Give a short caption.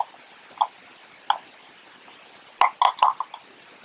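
Precision screwdriver working a tiny screw out of an opened Canon AF35M II camera: light, irregular clicks and ticks of the metal tip against the screw head and the camera's plastic and metal parts.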